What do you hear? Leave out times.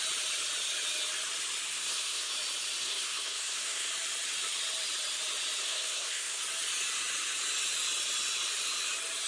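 A workshop tool running continuously with a steady hiss and a faint wavering motor tone.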